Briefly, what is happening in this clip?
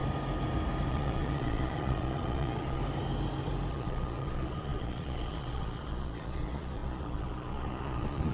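Diesel heavy-equipment engine idling steadily.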